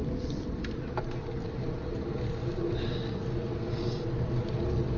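Steady low rumble of wind on the microphone and road-bike tyres on tarmac, riding at about 25–29 km/h.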